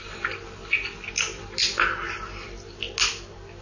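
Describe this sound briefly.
A person chewing and gnawing meat off a piece of braised oxtail held in the hands, with scattered sharp mouth clicks and smacks.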